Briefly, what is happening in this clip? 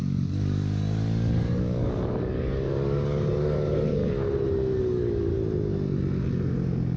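Pit bike engine revving hard from on board, its pitch climbing under acceleration and dropping as the throttle is eased off, over and over.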